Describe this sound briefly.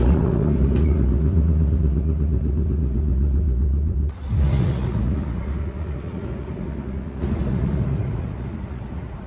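Ford Mustang GT's 5.0-litre V8 through its quad-tip exhaust, loud and echoing in a concrete parking garage.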